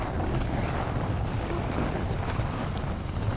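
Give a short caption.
Wind buffeting the microphone of an arm-mounted GoPro during a snowboard descent: a steady, heavy rumble, with the hiss of the board sliding over the snow.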